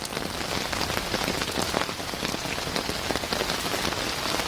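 Steady rain falling onto standing water in a brick-lined pit and the wet bricks around it: an even hiss made of countless small drop impacts.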